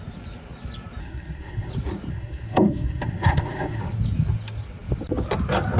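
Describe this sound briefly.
Irregular knocks, scrapes and handling noises, with a few sharp clicks.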